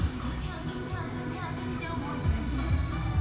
Traditional Festivals, The sound of firecrackers, Traffic Sound
Please turn up the volume a little. Binaural recordings, Sony PCM D100+ Soundman OKM II